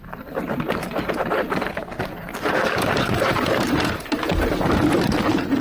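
Footsteps crunching on dry gravelly dirt with rustling of dry grass and brush, coming up close to the microphone and loudest about halfway through; the sound cuts off suddenly near the end.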